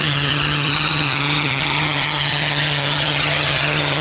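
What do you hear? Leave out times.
Modified diesel pulling tractor at full throttle dragging a sled, a loud steady engine note with a high whine that slowly falls in pitch as the tractor comes down the track and passes close by.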